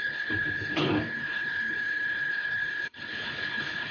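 A single sharp metallic click about a second in, as the whistle weight is set onto a pressure cooker's vent pipe, over a steady high-pitched whine. The sound drops out for a moment about three seconds in.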